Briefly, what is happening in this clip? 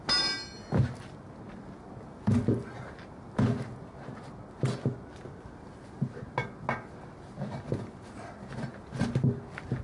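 Irregular knocks and thuds of a tyre being changed by hand on a steel Series Land Rover wheel: boots pressing down on the tyre and a steel tyre lever knocking against the rim.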